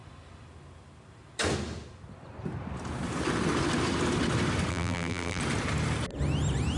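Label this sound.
car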